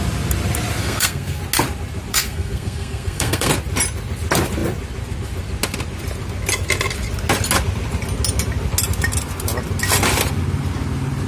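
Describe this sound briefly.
Metal hand tools clinking and knocking against an auto-rickshaw starter motor's bendix drive while it is held in a steel pipe and its lock is fitted. There are scattered sharp knocks, a few louder ones, over a steady low rumble.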